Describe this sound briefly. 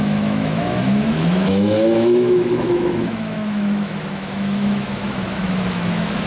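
Ferrari F430 V8 engines idling in slow traffic.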